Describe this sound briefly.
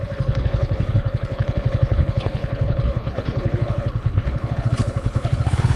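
Yamaha R15 V3's 155 cc single-cylinder engine idling with an even, rapid beat just after being started.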